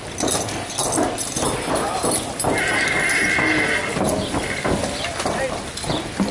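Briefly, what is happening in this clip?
Horses' hooves clopping and shifting on the barn's concrete apron.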